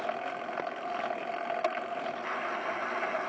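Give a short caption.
Riding noise picked up by a camera mounted on a moving bicycle's handlebars: steady tyre-on-pavement rumble and wind.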